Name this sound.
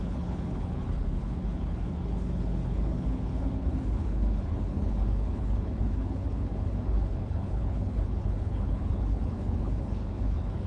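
car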